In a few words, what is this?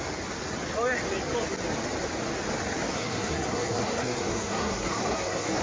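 waterfall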